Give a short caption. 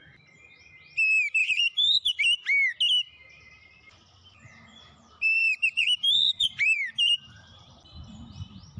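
Oriental magpie-robin singing.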